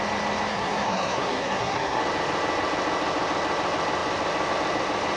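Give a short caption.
Yanmar marine diesel auxiliary engine of a tugboat's generator set running steadily after being started.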